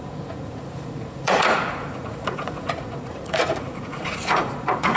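Washer hose and plastic clips being pried loose from a car's plastic cowl screen with a pick: a sharp plastic snap about one and a half seconds in, then several softer clicks and rattles near the end.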